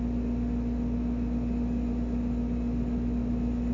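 Steady, unchanging room hum: a low rumble with one constant pitched tone over it, holding an even level throughout.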